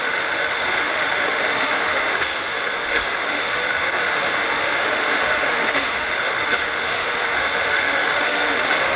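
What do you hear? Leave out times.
Battery-powered Hot Wheels track booster motor running steadily.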